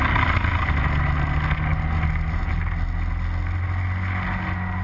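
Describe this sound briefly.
Quad (ATV) on snow tracks running steadily under load through deep snow, its engine note wavering a little with the throttle.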